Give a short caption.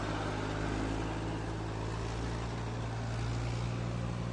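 Diesel tractor engine running steadily while driving a belt-driven brick-making machine.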